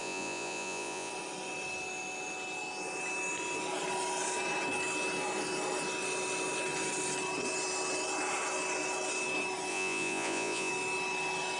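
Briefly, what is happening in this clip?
Shop vacuum running steadily with a constant whining hum, its hose nozzle working inside a gas furnace to suck up loose rust, with a few faint knocks of the nozzle against the metal.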